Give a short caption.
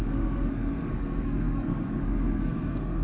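A car cruising at steady road speed, heard from inside the cabin: a steady low rumble of tyre and engine noise.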